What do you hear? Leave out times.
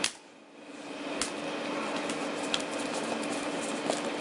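Plastic shrink-wrap being pulled and peeled off a laptop box, crinkling with scattered crackles.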